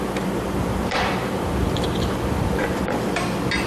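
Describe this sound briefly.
Light knocks and taps of a kitchen knife and a metal cake cutter against a plastic cutting board while a cake is cut, a few scattered.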